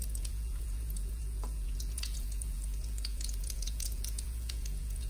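Potato cheese balls deep-frying in oil in a kadai on a low flame: a gentle sizzle with scattered small crackles and pops over a steady low hum.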